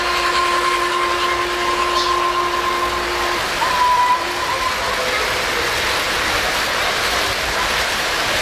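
O-scale model freight cars rolling past on three-rail track with a steady running noise. Over it a model train whistle holds a steady two-note tone that cuts off about three and a half seconds in, followed by a short toot.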